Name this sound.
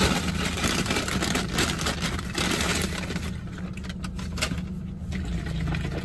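paper bag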